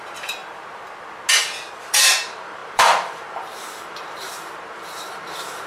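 Three loud, sharp knocks about three-quarters of a second apart, followed by the faint crumbly rustle of a hand kneading ghee-moistened pearl millet flour in a steel bowl.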